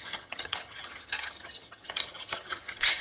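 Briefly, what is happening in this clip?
Stiff clear plastic packaging of a fishing lure being pulled open by hand, crinkling and crackling with irregular sharp clicks.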